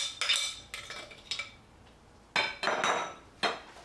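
A metal utensil clinking and scraping against glass mixing bowls while dressing is scraped out and stirred into shredded chicken. Several short ringing clinks come in the first second and a half, then a pause, then a few more about three seconds in.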